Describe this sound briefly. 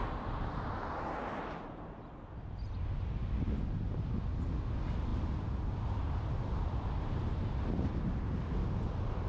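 Car driving along an open road: steady road and tyre noise with wind buffeting the microphone.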